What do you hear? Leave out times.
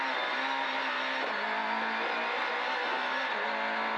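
Rally car engine at hard throttle, heard from inside the cabin, revs climbing and dropping back again and again through gear changes.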